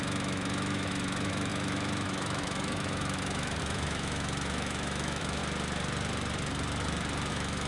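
Walk-behind rotary lawnmower's Briggs & Stratton Classic single-cylinder four-stroke engine running steadily and evenly, with a slight change in its note about three seconds in.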